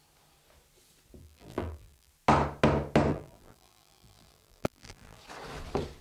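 A wooden 2x4 knocking and scraping against a packed sand-mix (deck mud) shower-pan bed and the wall as it is worked along the edges. There are several short knocks, the three loudest close together in the middle, then a sharp click and some rough scraping near the end.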